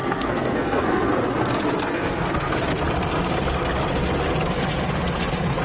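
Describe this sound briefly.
Soft-touch automatic car wash working over the car, heard from inside the cabin: a dense wash of spraying water and cloth brushes slapping against the body and glass, over a low steady hum.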